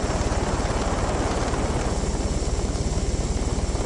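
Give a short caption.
Mosquito ultralight helicopter's engine and rotor running steadily in flight, heard close up and loud.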